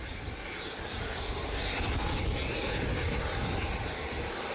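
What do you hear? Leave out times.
Westland Sea King helicopter in flight overhead.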